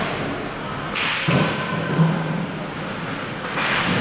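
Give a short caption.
Ice hockey play on the rink.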